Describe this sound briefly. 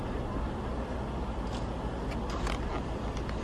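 A car running, heard as a steady low rumble of engine and road noise with a few light clicks and knocks.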